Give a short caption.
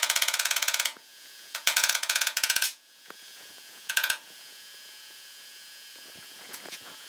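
TIG welder tacking a sheet-steel patch panel into a truck cab's filler-neck hole.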